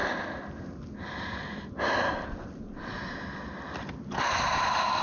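A hiker breathing hard, about five breaths, the loudest near the end.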